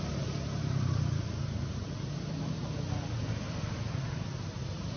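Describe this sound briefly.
Steady low rumble of road traffic, engine noise without any clear rise or fall.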